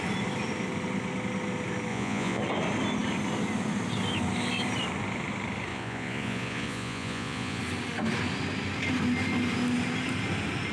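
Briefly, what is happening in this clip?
Diesel engines of a six-wheel Hino Mega dump truck and a Cat 313D2 GC excavator running steadily at a digging site.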